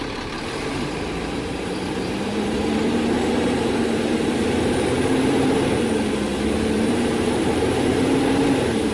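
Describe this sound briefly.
Cummins ISC 8.3-litre diesel engine of a 2001 Nova Bus RTS pulling the bus up to speed.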